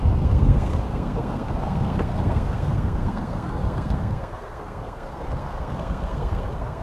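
Steady rush of river water in the shallows, with wind buffeting the microphone.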